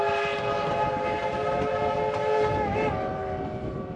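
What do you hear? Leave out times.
Narrow-gauge steam train of the Cumbres & Toltec Scenic Railroad running, its wheels clicking steadily over the rail joints.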